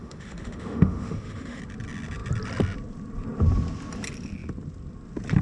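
Irregular dull thumps and knocks on a kayak's plastic hull as gear and fish are handled, a few seconds apart, with a few faint clicks.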